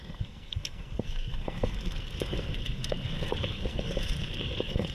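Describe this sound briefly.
Mountain bike riding down a dirt trail: irregular sharp clacks and rattles from the bike over bumps.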